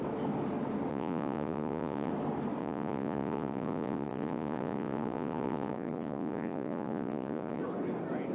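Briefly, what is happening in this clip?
Steady drone of the motor ship MS Oldenburg's diesel engines under way, with water rushing past the hull and wind on the microphone.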